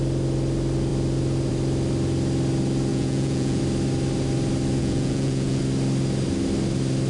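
Beechcraft A36 Bonanza's six-cylinder piston engine and propeller running steadily at high power for takeoff, a loud even drone heard inside the cabin.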